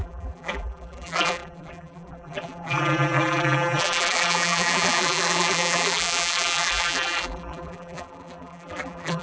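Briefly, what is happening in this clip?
Light knocks and taps of wooden roof battens and tools.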